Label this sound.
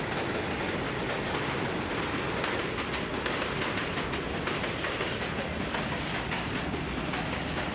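subway train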